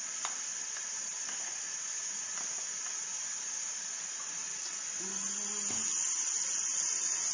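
Pot of water at a rolling boil on an electric stove, a steady bubbling hiss, with a few light clicks as canned green beans are shaken into it. The hiss grows a little louder about five seconds in.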